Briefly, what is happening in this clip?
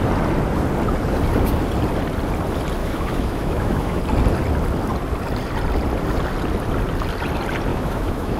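Wind blowing over open moorland grass and scrub.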